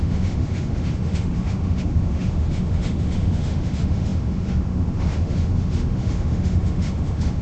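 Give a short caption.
Baseball trading cards being handled and fanned through: a run of soft, quick rustles and flicks of card stock sliding against card stock, over a steady low hum.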